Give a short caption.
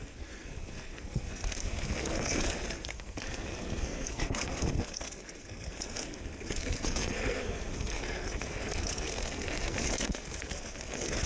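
Mountain bike descending a dirt singletrack at speed: tyres running over dirt, with frequent knocks and rattles from the bike over bumps and a heavy wind rumble on the microphone.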